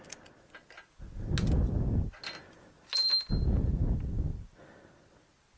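A locking hitch pin being unlocked with its key and worked out of a steel tow hitch receiver: a few small key clicks, two stretches of low rubbing and scraping, and one sharp metallic clink with a brief ringing tone about three seconds in.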